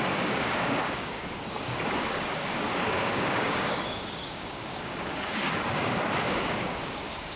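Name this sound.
surf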